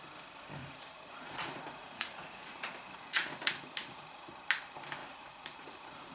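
Sharp, irregular plastic clicks and ticks, about ten in all, as a replacement ear pad's plastic lock ring is pushed by hand under the rim while the leather is pulled over it.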